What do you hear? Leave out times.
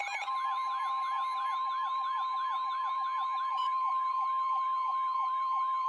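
Midland weather radio sounding its alert.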